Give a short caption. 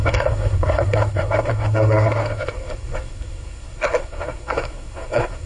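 A nut being set on the metal seat pan's stud by hand, with light scrapes and clicks.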